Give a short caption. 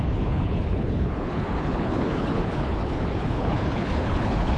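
Strong wind buffeting the microphone over ocean surf breaking and washing up the sand.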